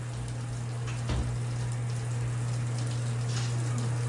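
Shower running behind a curtain: a steady spray of water hissing, with a steady low hum underneath.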